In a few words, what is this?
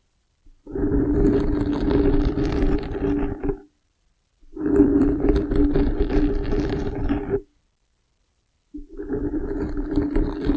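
microphone scratching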